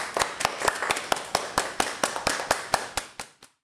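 A small group clapping hands in a steady rhythm, about four to five claps a second. The clapping fades and stops just before the end.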